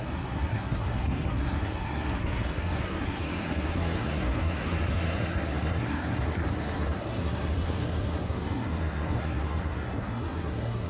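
Steady low rumble with a hiss over it: outdoor background noise with no distinct event, the parked electric truck itself silent.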